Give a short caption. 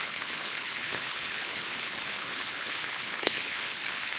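Bacon rashers and beef burger patties sizzling on a hot stone slab over a wood fire.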